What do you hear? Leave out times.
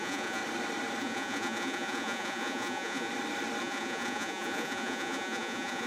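A small motor running steadily: an even whir with a faint constant whine.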